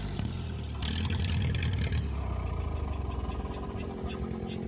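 Ferguson tractor engine running, louder from about one to two seconds in, then settling to a steady run with light clicking toward the end.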